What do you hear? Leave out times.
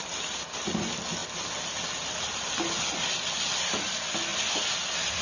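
Chicken pieces frying in hot oil and masala in a nonstick kadai, a steady sizzle, while a wooden spatula stirs and scrapes through them in scattered short strokes.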